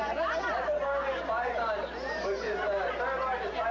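Several people's voices talking over one another, unintelligible chatter.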